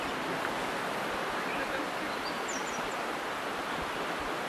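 Steady beach ambience of surf and wind noise, with a few faint high chirps about two and a half seconds in.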